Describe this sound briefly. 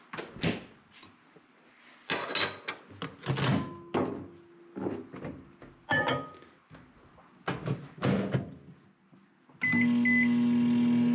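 Knocks and clatter as a bowl is set into a countertop microwave oven and its door is shut.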